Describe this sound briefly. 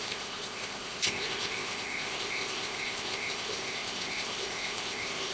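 K'nex plastic gear transmission running off its small electric motor: a steady whir and hum of plastic gears with a soft, regular ticking.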